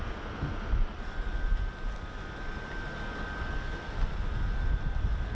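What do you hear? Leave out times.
Wind buffeting the microphone: a loud low rumble that swells and drops in gusts.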